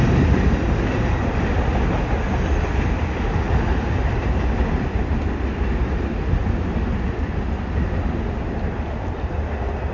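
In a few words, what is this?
freight train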